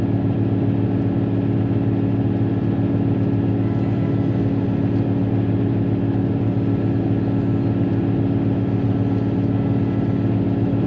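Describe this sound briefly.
Caterpillar motor grader's diesel engine running steadily as the grader works along, heard from inside the cab, with faint steady higher tones above the deep engine note.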